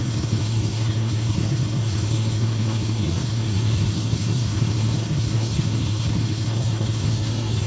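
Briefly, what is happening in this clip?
Fishing boat's engine running steadily at an even pitch, a constant low hum under a continuous hiss.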